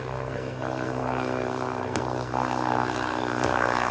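An engine drones steadily, rising slightly in pitch and growing louder, with a few faint taps over it.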